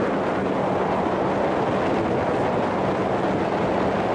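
Steady rushing wind on the microphone out on a boat on a lake, with a faint, steady low hum underneath that fades for a moment mid-way.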